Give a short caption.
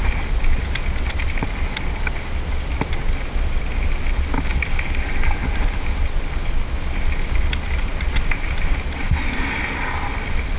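Mountain bike rolling fast down a loose gravel trail: wind buffeting the camera microphone, with the tyres crunching over gravel and scattered clicks and rattles from the bike.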